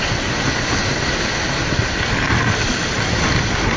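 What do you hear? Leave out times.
Wind buffeting the microphone over sea washing against rocks: a steady low rumble and hiss.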